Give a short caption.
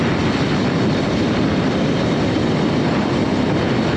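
Steady rushing wind buffeting a bike-mounted action camera's microphone on a fast road-bike descent, mixed with tyre noise on wet asphalt.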